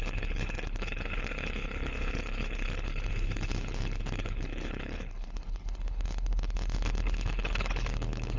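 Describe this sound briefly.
Two Alpine Type-R 12-inch subwoofers in a ported box playing a loud, steady deep bass note.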